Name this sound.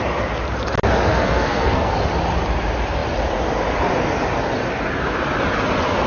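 traffic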